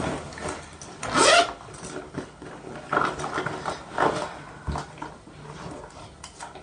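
Handling noise: rubbing, rustling and a few light knocks as someone settles into a chair and picks up small makeup items, dying away near the end.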